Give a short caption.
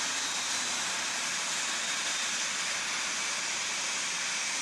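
Ryanair Boeing 737's CFM56 turbofan engines at taxi power: a steady jet whine over a roar. It grows gradually quieter, and the whine drifts slowly lower in pitch as the aircraft rolls slowly onto its stand.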